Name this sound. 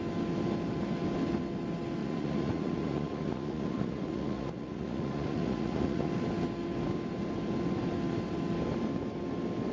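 RC plane motor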